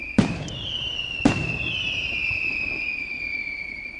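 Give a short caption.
Aerial fireworks display: sharp shell bursts bang all through.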